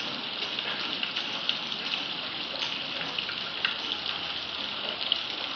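Rain falling together with a thin stream of runoff splashing off a rock ledge onto stones: a steady watery hiss dotted with small drop ticks.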